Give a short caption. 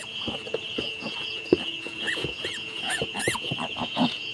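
Insects chirping in a steady, fast-pulsing trill, with scattered clicks and knocks.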